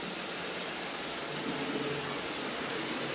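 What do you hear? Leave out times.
Several Märklin H0 model trains running at once on metal track: a steady whirring rush of wheels and small electric motors, with a faint hum that rises and falls slightly.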